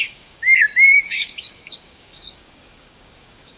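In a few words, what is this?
bird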